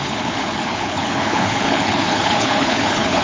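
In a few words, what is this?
background noise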